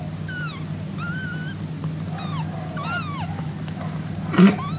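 Very young kittens mewing in a string of short, thin, high-pitched cries that bend up and down in pitch, over a low steady hum. A single sharp knock sounds near the end.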